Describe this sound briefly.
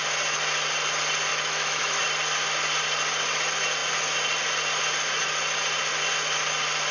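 Metal lathe running and cutting a metal rod.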